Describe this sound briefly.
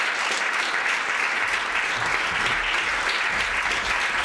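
Theatre audience applauding.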